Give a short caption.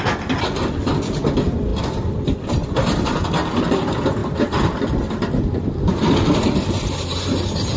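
Heavy diesel machinery in a rock quarry: excavator and dump-truck engines running.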